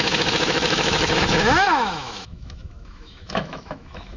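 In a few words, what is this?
air tool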